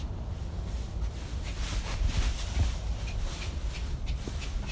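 Shuffling and rustling in straw bedding as a man and a foal move about a stable, over a steady low rumble.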